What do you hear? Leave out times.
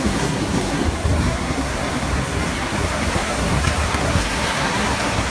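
Ocean surf breaking and washing up the shore in a steady wash of noise, with wind buffeting the phone's microphone in a gusty low rumble.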